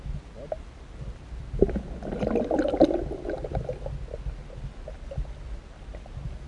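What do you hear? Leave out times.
Underwater sound heard through an action camera's waterproof housing.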